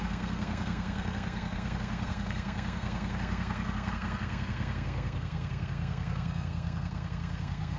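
Yamaha YZF-R1's freshly overhauled inline-four engine idling steadily, its note settling a little lower about four and a half seconds in.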